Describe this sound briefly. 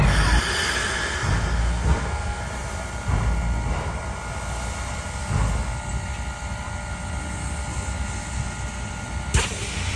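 Clover Valley Lumber Co. No. 4 steam locomotive working slowly.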